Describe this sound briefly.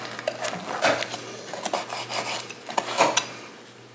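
A carving knife cutting into a roast duck's wing joint and crisp skin on a wooden board, with the wing pulled off by hand.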